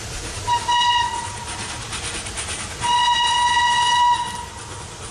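Steam whistle of FS Class 625 steam locomotive 625 100: a short blast, then a longer, steady blast about two seconds later, as the locomotive approaches.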